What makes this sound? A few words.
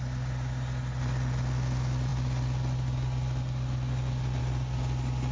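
truck engine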